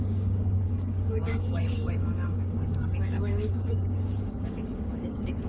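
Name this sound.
car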